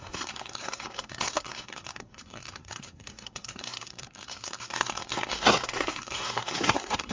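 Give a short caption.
Plastic packaging of a cross stitch kit crinkling as it is handled and opened to get at the floss.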